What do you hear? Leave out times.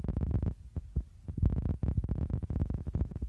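Wind buffeting the phone's microphone.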